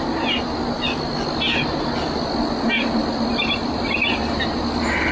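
Several blue jays chattering: short calls repeated at uneven intervals, faint.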